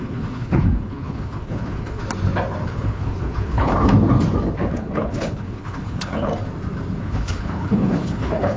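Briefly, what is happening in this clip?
Steady rumble and clatter of bowling pinsetter machinery, with scattered sharp metallic clicks and knocks from hand work on the pinsetter's gearbox stop collar.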